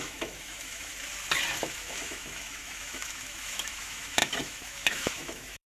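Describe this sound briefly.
Spatula scraping and clinking against a wok as noodles are tossed and stir-fried, over a steady sizzle.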